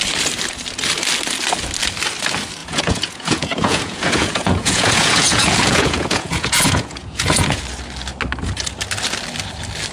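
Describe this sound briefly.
Scrap and debris being rummaged through in a dumpster: irregular clattering, knocks and crinkling of loose material being handled and moved.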